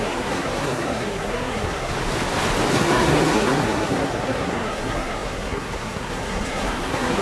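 Steady rushing of wind and water, with no engine note or voices standing out. It swells briefly about three seconds in.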